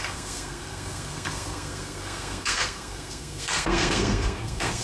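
A wooden bedroom door being opened and pushed shut: a sharp click about two and a half seconds in, then a heavier knock with rustling about a second later, the loudest sound.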